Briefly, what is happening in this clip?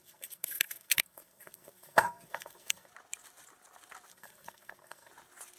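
A cloth rustling and crinkling close to the microphone, with several sharp knocks and clicks.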